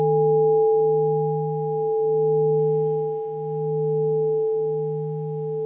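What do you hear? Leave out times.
A meditation gong ringing out after a single strike and slowly fading.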